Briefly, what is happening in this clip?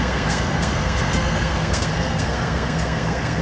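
Diesel locomotives hauling a loaded coal train past at close range: a steady low engine drone over the rumble of the train.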